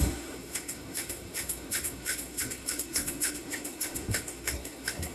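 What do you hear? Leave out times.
Thinning shears snipping through a dog's long coat.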